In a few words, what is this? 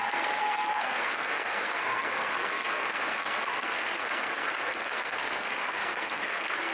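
audience applause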